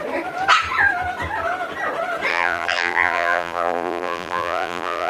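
Shiba Inu puppies whining and yipping quietly in play: a few high, wavering calls, the loudest near the end.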